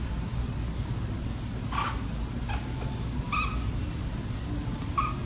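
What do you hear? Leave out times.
Kittens giving a few faint, short, high-pitched mews, each dropping in pitch, over a low steady hum.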